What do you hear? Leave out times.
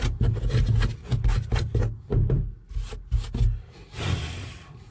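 Hand work on wooden panelling.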